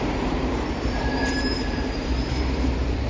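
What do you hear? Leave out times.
Street traffic on a city avenue.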